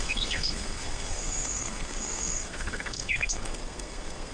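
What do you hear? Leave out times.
Small birds chirping in short, scattered calls.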